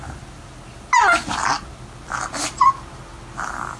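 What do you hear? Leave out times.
Chihuahua whining and yipping in excitement at the word 'walk'.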